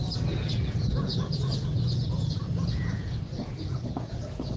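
Small birds chirping in the background: short, quick chirps repeating throughout, over a steady low rumble. A light knock near the end.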